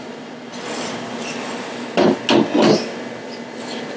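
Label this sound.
knock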